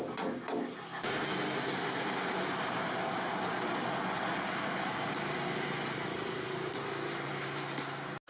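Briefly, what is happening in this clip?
Hammer striking a cold chisel that is cutting through a rusty steel plough disc.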